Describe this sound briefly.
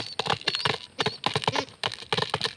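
Pigeons pecking lentils out of a plastic jar.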